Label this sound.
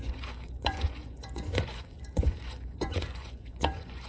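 mixing bowl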